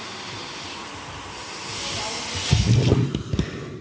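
Steady hiss of an open microphone line. About three seconds in, a brief low rumble of bumps breaks through it.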